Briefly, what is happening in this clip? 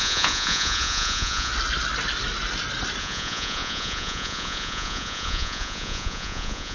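Outdoor shower running.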